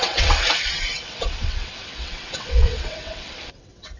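Badminton court sound: sharp racket-on-shuttlecock hits about once a second and dull footfalls on the court, under a hiss that is strongest in the first second. The sound cuts off abruptly just before the end.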